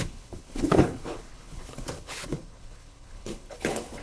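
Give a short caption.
Handling sounds: a few dull knocks and rustles as a cardboard gift box of cutlery is handled and put aside.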